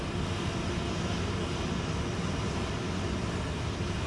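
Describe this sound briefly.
Jet engines of an Indonesian Air Force Boeing 737 running steadily on the apron, a loud unchanging whine and rush with faint steady tones.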